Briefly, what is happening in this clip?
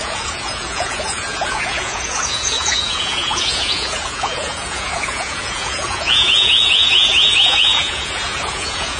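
Steady outdoor background hiss.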